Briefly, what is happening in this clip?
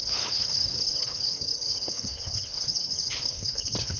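A steady chorus of night insects chirping in a high, rapidly pulsing drone.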